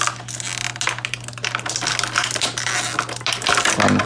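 Clear plastic packaging crinkling and crackling irregularly as hands handle a blister tray and the plastic wrap around small toy accessories.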